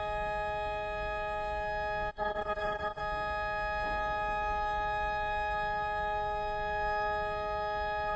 inside the church main hall - the tuning of the organ - part 01
soundmap nrw - social ambiences and topographic field recordings
reinoldi kirche, ostenhellweg, 9 May, ~12:00